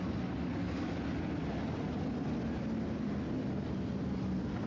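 Stock V8 dirt-track race cars' engines running together at a slowed caution pace as the field passes, a steady dense drone with no hard revving.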